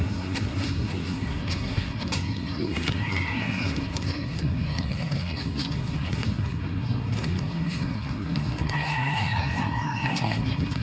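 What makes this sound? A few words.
chicken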